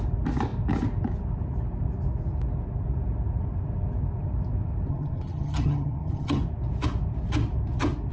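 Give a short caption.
A steady sizzling hiss from a frying pan as spaghetti is tossed with chopsticks in tomato sauce.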